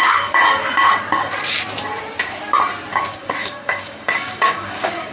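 A wooden spatula scrapes hot caramel out of a pan into a pot of kheer, knocking repeatedly against the cookware. There are about a dozen sharp knocks, roughly two a second, each with a brief metallic ring.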